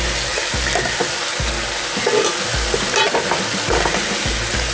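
Stir-fry of vegetables, chicken and prawns sizzling steadily in a very hot frying pan, with cooked rice just added. A few sharp clicks are heard through the sizzle.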